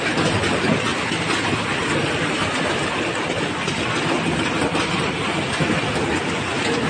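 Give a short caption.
Heavy hail pelting the street and stall canopies: a steady, dense clatter of countless stones striking.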